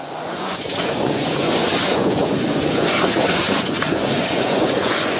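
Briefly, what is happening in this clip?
Rally cars at full throttle on a tarmac special stage: one engine climbs in pitch with sudden drops at each upshift.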